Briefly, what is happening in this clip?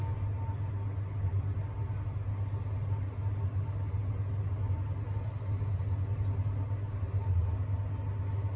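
OTIS traction passenger lift travelling down two floors: a steady low hum with a faint steady whine while the car moves.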